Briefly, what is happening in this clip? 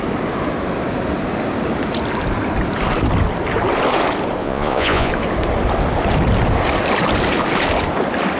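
Steady rush of a river running over rocky shallows.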